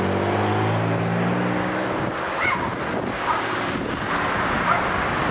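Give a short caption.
Passing cars at close range: a car engine pulls away.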